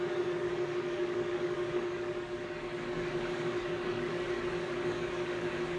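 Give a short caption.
Metal lathe running steadily with a constant whine while a 3.3 mm twist drill in the tailstock chuck bores through the spinning steel bar to make it into a tube.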